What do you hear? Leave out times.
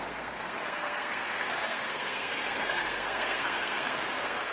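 Red Uerdingen diesel railbus approaching and passing close by.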